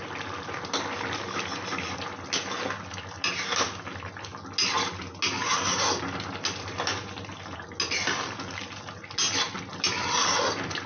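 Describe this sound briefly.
Metal spatula stirring and scraping against a kadhai of curry gravy, a run of clinks and scrapes.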